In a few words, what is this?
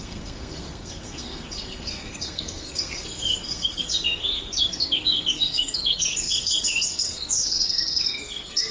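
bird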